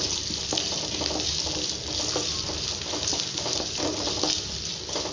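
Chopped shallots, curry leaves and chillies sizzling in hot oil in a stainless-steel kadai while being sautéed. A wooden spatula stirs them, scraping and knocking against the pan again and again, with one sharper knock near the end.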